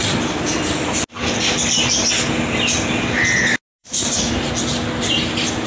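Birds chirping, many short high chirps in quick succession. The sound cuts out to silence twice, briefly, about a second in and again about three and a half seconds in.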